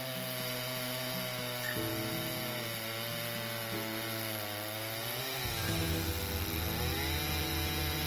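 Stihl MS 881 two-stroke chainsaw cutting through a large log, its engine pitch sagging and picking up again under load. It gets louder about five and a half seconds in.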